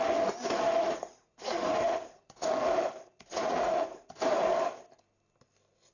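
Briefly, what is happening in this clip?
Immersion (stick) blender running steadily in a tall beaker, emulsifying egg and oil into thick mayonnaise.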